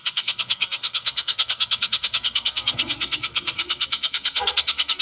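A high, rapid animal trill pulsing evenly at about eleven beats a second, without a break, from a masteran recording of the kind played to train contest songbirds. Faint lower sounds come in about two and a half seconds in and again near the end.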